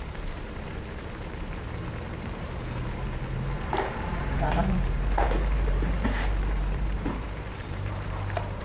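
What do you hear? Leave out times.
Bamboo shoots cooking in broth in an aluminium wok, a steady faint sizzle, with a metal spatula scraping and knocking against the wok as it is stirred, the knocks coming in irregular runs.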